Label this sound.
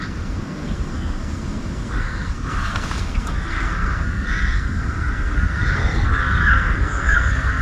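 bird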